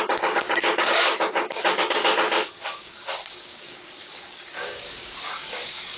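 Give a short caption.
Metal spoon clicking and scraping against a non-stick frying pan as dried fruit is stirred in hot oil.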